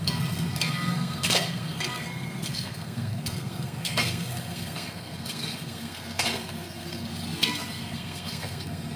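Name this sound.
spoon and pot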